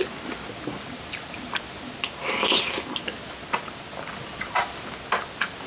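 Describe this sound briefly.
A person eating thick instant udon noodles: chewing and biting.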